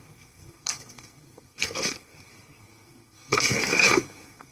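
Cosmetics packages being handled in a cardboard box: two short sharp clicks, then a longer rustle about three and a half seconds in.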